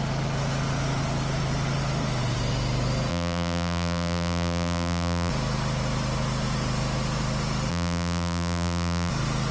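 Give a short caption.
Engine-driven band sawmill running steadily, its blade sawing a board off a red oak log, with a hiss of cutting over the engine note.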